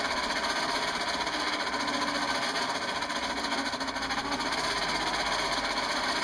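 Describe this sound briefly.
Forge blower running steadily, forcing air up through the smoking coal fire being lit.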